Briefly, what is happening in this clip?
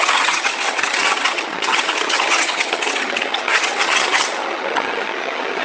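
Plastic bag of butterscotch morsels crinkling and rustling as hands pull it open.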